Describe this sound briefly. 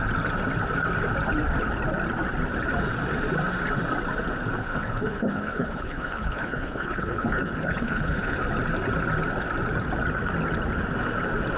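Underwater sound of a scuba dive picked up by a camera in a waterproof housing.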